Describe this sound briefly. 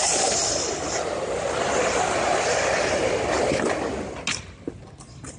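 Yellow fire hose dragging and scraping along asphalt as it is pulled out, with a few sharp knocks.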